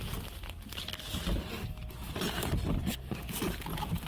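Handling noise as a cat shelter is shifted and turned on a bed of dry leaves and twigs: irregular crackling, knocks and scrapes over a low rumble on the microphone.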